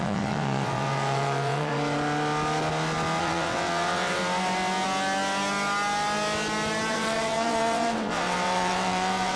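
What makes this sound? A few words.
race car engine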